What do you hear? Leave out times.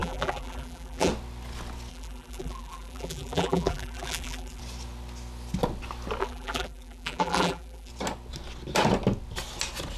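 Irregular sharp clicks and snips of plastic model-kit assembly. A plastic tool case is handled, side cutters snip parts off a plastic runner, and hard plastic parts click together, over a faint steady hum.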